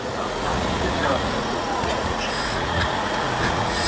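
Low, steady rumble of a motor vehicle's engine in a narrow street, building about half a second in, with indistinct voices of passers-by.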